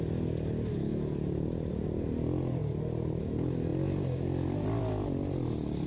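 Honda Win 125 motorcycle's single-cylinder four-stroke engine running under way, its pitch rising and falling as the throttle is opened and closed.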